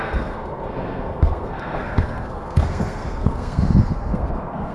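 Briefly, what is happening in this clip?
Sharp knocks and clatter of tools and shingle bundles being handled on a roof, with heavy breathing and a couple of short grunts from a worker who is ill with COVID.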